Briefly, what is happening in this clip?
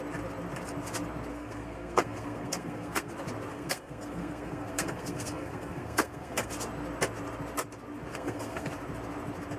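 Scattered sharp clicks and taps of the TV's plastic and metal parts being handled during disassembly, over a steady hum.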